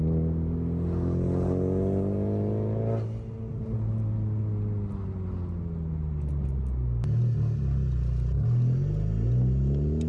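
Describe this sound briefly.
10th-gen Honda Civic Si's turbocharged 1.5-litre four-cylinder on a PRL downpipe and front pipe with a MAP race catback, heard from inside the car with the windows down. It pulls hard in first gear.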